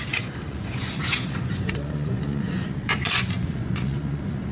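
Plastic LEGO bricks clicking and clattering as a small LEGO model is handled: a few scattered clicks, with a louder cluster about three seconds in, over a low steady rumble.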